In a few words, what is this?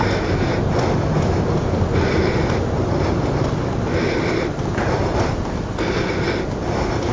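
breathing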